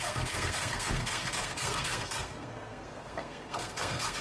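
A vegetable being grated on a metal box grater: rhythmic scraping strokes, about four a second, that pause for about a second past the middle and then start again.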